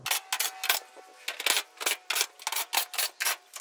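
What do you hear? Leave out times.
A power drill with a quarter-inch hex bit running in short bursts, backing out small hex-head sheet-metal screws from a clothes dryer's steel back panel.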